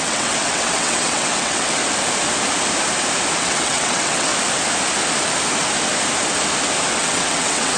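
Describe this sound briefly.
Waterfall in spate, swollen by rain: a loud, steady rush of falling water that does not change.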